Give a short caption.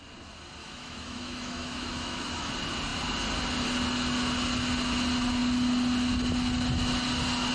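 MEMU electric train pulling out of a platform.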